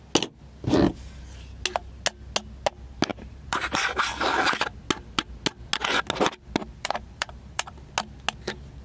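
Handling noise on a Canon SL2 (200D) camera body, picked up by its built-in microphones. It is an irregular run of sharp clicks and taps, about two or three a second, with brief stretches of rubbing or scraping in between, the longest about three and a half seconds in.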